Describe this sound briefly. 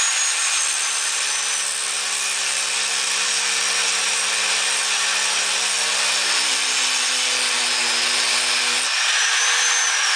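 Electric angle grinder running at speed and grinding metal off the latch of a baggage-door lock, so that the lock will latch with the door fully closed.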